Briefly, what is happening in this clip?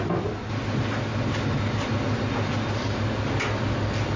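Steady hum of a commercial kitchen's background machinery, with a few sharp knocks and clinks of metal kitchenware.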